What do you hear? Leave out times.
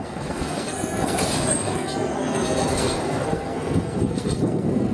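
Electric traction motor whine from a passing transit vehicle.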